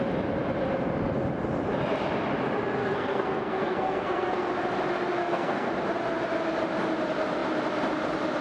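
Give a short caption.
81-717/714 metro train arriving at a station platform: the wheels run loudly on the rails, and a whine of several tones falls steadily in pitch as the train slows.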